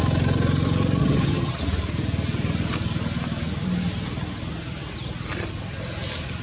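A motor vehicle's engine running close by: a low rumble, loudest at the start, that fades away within about two seconds. Then a quieter background with a few short high chirps.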